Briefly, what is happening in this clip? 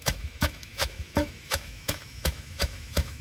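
Long wooden pestle pounding salt, chili and red onion in a mortar.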